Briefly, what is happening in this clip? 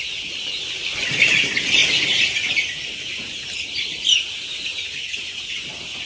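A large flock of young Australorp and Rhode Island Red chickens peeping and cheeping continuously, many high calls overlapping.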